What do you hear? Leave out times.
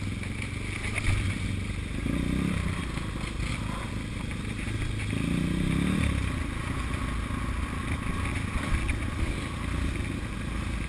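Pit bike engine running steadily as the bike rides along a rough dirt trail.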